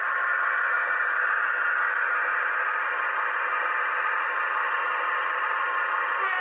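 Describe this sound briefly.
Sound decoder in a model Class 22 diesel locomotive playing a steady diesel engine idle through its small speaker, thin and without bass.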